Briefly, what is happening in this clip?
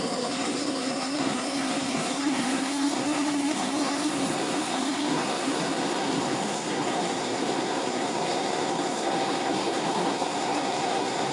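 MTT Y2K superbike's Rolls-Royce Allison helicopter turbine starting up with a high whine that climbs quickly in pitch.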